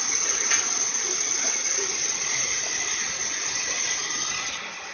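Steady high hiss of steam from a steam-jacketed mawa kettle working at full heat, with a faint click or two; the hiss fades down near the end.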